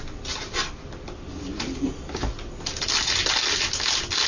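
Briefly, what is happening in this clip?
Foil wrapper of a Panini Select trading-card pack crinkling and tearing as it is ripped open.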